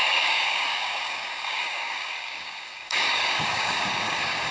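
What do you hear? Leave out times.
Electric tram pulling away, its traction motors whining in a few steady tones that rise slightly in pitch and fade as it draws off.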